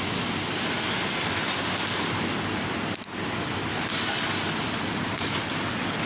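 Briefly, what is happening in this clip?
Outdoor construction-site din: the steady running of diesel excavators mixed with street traffic.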